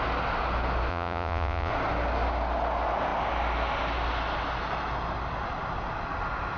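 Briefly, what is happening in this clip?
Airbus A330 airliner's jet engines at takeoff thrust: a loud, continuous roar over a deep rumble as it rolls, lifts off and climbs away.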